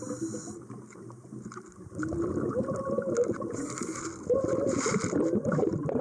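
Underwater sound from a submerged camera: gurgling, crackling water with a wavering low hum, and a few short hissy rushes, the loudest about four and a half seconds in.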